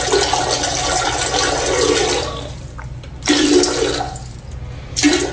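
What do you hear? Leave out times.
Toilet flushing.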